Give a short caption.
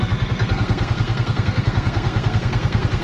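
A motor vehicle's engine running steadily with a fast, even pulse.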